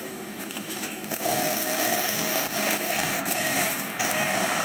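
Electrofishing rig buzzing with a steady tone and hiss while its pole electrodes are in the shallow water. It switches on about a second in, stops a little past three seconds, and comes on again about a second later.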